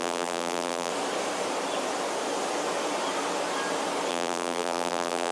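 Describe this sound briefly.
Forest ambience: a steady, even rush of noise with a few faint, short, high bird chirps now and then.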